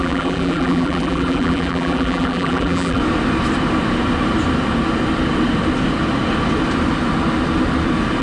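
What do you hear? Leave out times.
Steady hum and air rush inside a Boeing 737-800 cockpit on the ground.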